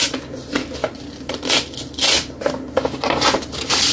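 Paper rustling as a card envelope is opened and the card pulled out: a run of short crinkles and scrapes, with a longer sliding rustle near the end.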